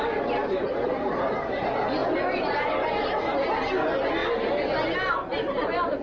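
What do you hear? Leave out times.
Crowd chatter: many voices talking at once in a steady, unbroken din of overlapping conversation, with no single voice standing out.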